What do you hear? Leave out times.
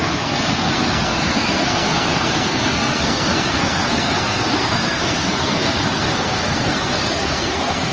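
Kegon Falls and the cascading rapids below it: a steady rushing of falling and tumbling water that does not change.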